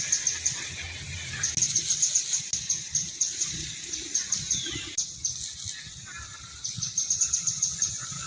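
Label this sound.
bird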